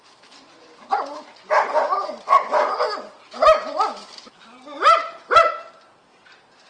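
A dog barking loudly, a quick run of barks lasting about five seconds.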